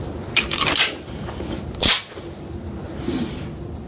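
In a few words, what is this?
pistol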